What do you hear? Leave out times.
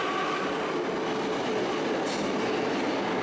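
Ezh-3 metro train pulling out and accelerating.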